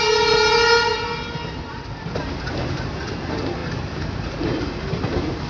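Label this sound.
train horn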